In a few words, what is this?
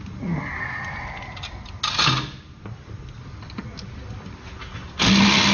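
power drill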